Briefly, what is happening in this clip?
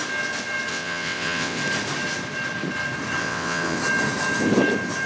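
Freight train of covered hopper cars rolling past: wheels rumbling and clacking over rail joints.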